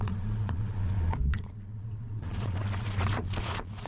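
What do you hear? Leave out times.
Car tyre rolling slowly over objects such as an LED spotlight and crushing them, with repeated sharp cracks and breaking crunches of plastic and glass over the car's steady low engine running.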